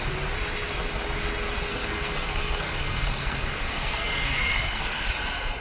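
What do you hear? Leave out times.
HO-scale model passenger coaches rolling along the track close by.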